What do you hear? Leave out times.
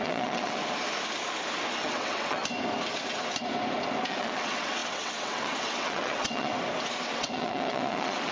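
CNC drop (die) forging hammer striking a red-hot workpiece in its die, a series of sharp metal blows at uneven spacing over steady shop machinery noise.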